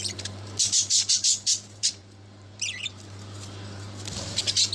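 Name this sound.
budgerigar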